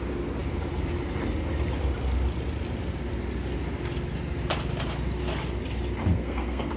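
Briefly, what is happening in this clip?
Hydraulic excavators' diesel engines running under load, a steady low rumble, with scattered clanks and knocks from the digging.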